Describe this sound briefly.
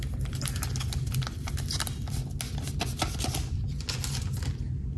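Silver foil trading-card packs being torn open and crinkled by hand.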